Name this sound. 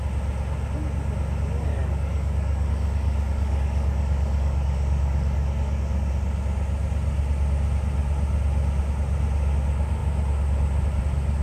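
ferry engine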